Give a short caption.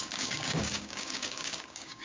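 Kitchen handling noise as a paper microwave popcorn bag is put into a microwave: the bag crinkles and rustles.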